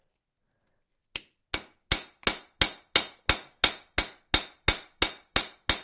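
Hand hammer on steel over the anvil, peening a lug's rivet tenon through a chest-handle backplate: about fifteen quick, evenly paced ringing blows, roughly three a second, starting about a second in.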